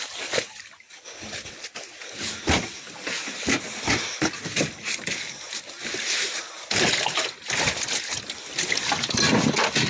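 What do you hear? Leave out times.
Shallow river water sloshing and splashing, broken by scattered sharp knocks and clatters.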